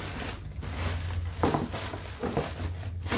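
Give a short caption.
Plastic wrapping crinkling and hard plastic tool-case parts knocking and clicking as a rotary hammer is packed into its carry case.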